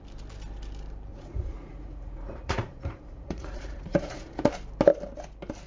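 Wooden spoon knocking and scraping against a container as rice is tipped out into a cooking pot, a string of irregular sharp taps starting a little over halfway through.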